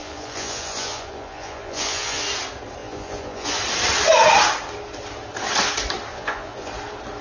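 A boy blowing into a foil balloon by mouth: a series of about five breathy, hissing puffs of air, the longest and loudest about four seconds in, carrying a brief squeaky tone.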